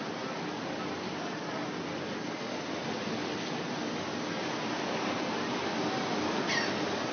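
Steady, even rush of seaside outdoor ambience, surf and distant traffic blended together, with a brief high chirp near the end.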